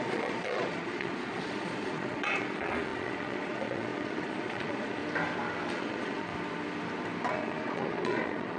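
Onion, carrot and capsicum sizzling in ghee in a steel pan, with a spoon stirring and knocking against the pan from time to time. Later, a steel lid clatters onto the pan to cover it.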